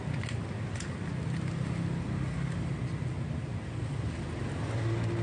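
A steady low engine hum, with a few short clicks about half a second and a second in.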